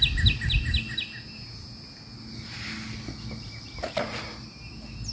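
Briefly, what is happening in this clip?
Wild songbirds singing.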